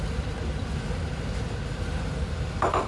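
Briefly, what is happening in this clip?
Wooden spatula stirring and scraping dry roasting semolina with raisins in a nonstick wok.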